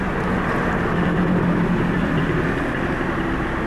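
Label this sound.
traffic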